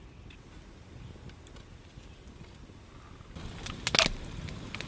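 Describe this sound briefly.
Campfire crackling, with scattered sharp pops.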